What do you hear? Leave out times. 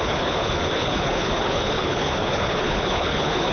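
Steady, even evening ambience by a lake, a constant hiss-like noise with a faint low hum at times and no distinct events.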